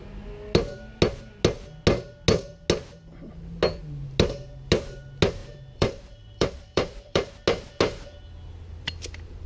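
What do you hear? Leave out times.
Claw hammer tapping a bearing driver to seat a roller bearing in a Hustler Raptor SDX mower-deck spindle housing.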